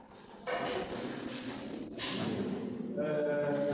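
Speech only: a voice speaking in a classroom, starting about half a second in after a brief lull.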